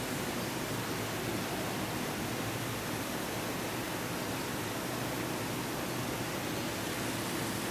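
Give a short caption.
A steady, even rushing noise that never pauses or changes.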